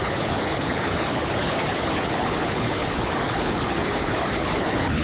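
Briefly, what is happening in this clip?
Floodwater pouring over a weir, a steady rush of water.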